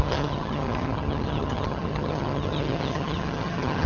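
Steady low hum of a car engine idling, with small birds chirping faintly in short falling notes that come in little runs.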